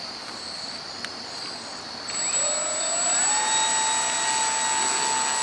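Hobbico Electristar RC airplane's electric motor and propeller spinning up a little over one and a half seconds in: a whine that rises in pitch, then holds steady.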